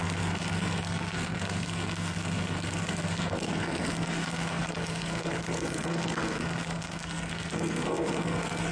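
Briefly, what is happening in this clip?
Stick (shielded metal arc) welding with a 6011 5/32-inch coated electrode on steel plate: the arc crackles and sizzles steadily.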